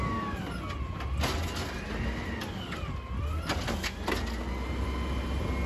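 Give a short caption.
Automated side-loader garbage truck's diesel engine revving up and down as it drives the hydraulic arm, with a whine that rises and falls again and again. Knocks and bangs of plastic wheelie bins being lifted, shaken out and set down are heard at several points.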